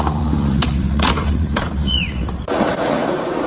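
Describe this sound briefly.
Skateboard wheels rolling over street paving with a low, steady rumble, broken by three sharp clacks of the board.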